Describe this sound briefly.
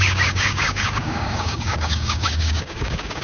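Detailing brushes scrubbing a soapy alloy wheel, rapid back-and-forth rubbing strokes in long spells.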